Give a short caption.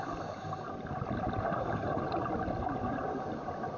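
Scuba diving heard underwater.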